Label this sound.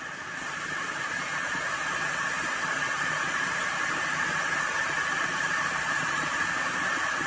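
running water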